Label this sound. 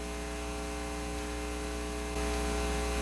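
mains hum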